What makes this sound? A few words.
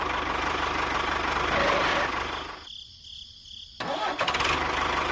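motor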